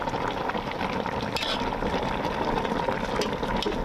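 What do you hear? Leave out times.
A steaming pot of vegetables simmering and bubbling as a metal spoon stirs it, with a few light clinks of the spoon against the pot.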